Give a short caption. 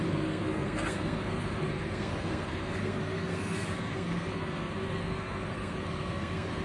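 Steady low droning hum over a bed of background noise.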